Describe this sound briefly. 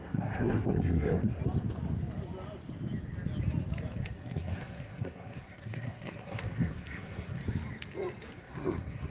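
Dogs chasing and play-fighting on dry dirt, their paws thudding unevenly.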